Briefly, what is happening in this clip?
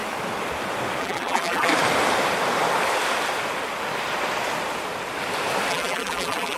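Small sea waves breaking and washing up a sandy beach.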